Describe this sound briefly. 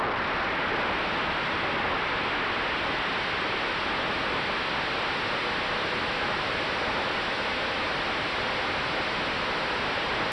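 Loud steady rush of propeller wash and wind over an onboard camera's microphone on an electric RC warbird in flight, with a faint steady tone underneath from the brushless motor and prop.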